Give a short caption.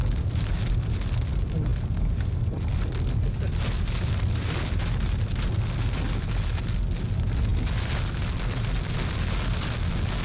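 Heavy rain drumming on a moving car's roof and windshield, over a steady low rumble of road and wind noise.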